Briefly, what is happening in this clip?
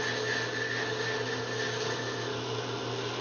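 A drill press runs at high speed with a steady motor hum while coarse hand rasps scrape into a spinning wooden knob blank, shaping its neck under the mushroom head.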